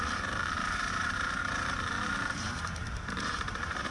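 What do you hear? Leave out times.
Kawasaki KDX 220 two-stroke dirt bike engine running hard under racing load.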